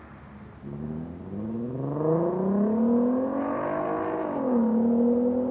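A motor vehicle's engine accelerating on the road, its pitch climbing steadily for about three seconds, then dropping sharply about four and a half seconds in and holding steady as it fades slightly.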